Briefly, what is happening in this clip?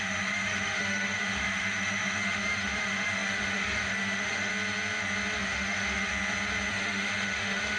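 Steady drone of an aircraft's propellers and motor in flight, holding a constant pitch, with a flickering low rumble of wind on the microphone.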